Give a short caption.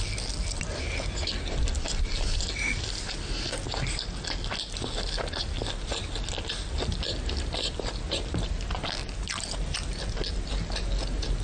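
Close-miked chewing of crispy fried duck pieces: a dense run of sharp, crackly crunches with wet mouth sounds.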